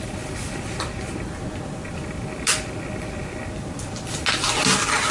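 Makeup packaging being handled, giving sharp clicks: one at the start, one about two and a half seconds in, and a cluster of clicks and rustling near the end, the loudest of them a little after five seconds.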